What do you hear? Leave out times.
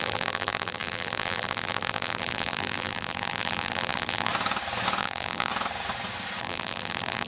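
Vintage Farmall tractor's engine running steadily while the tractor is driven slowly across grass.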